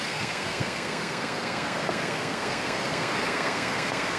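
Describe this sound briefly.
Steady outdoor ambient hiss with no distinct events, the even background of an open garden among palm trees.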